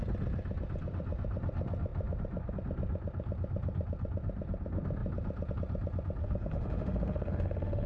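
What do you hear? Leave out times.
Fishing boat's engine running steadily under men's voices.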